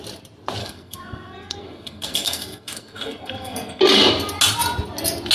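A kitchen knife cutting soft sweet dough on a steel thali, its blade scraping and clinking against the metal plate, with louder metal clatters about three and a half seconds in and again near the end.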